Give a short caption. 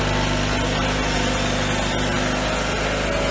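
Simplicity 20 GTH garden tractor engine running at a steady speed while the tractor pushes snow with its front plow blade.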